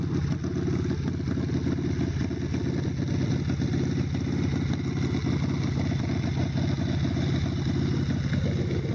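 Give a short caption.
Custom chopper's 100-cubic-inch El Bruto air-cooled V-twin running at a steady idle.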